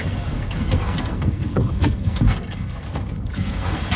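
Small fishing boat at sea: a steady low hum with wind on the microphone, and two dull knocks about two seconds in, under a second apart.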